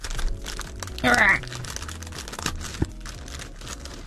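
Clear plastic bags crinkling and rustling as hands handle bagged merchandise, a steady run of small irregular crackles. A short high-pitched vocal sound comes a little over a second in.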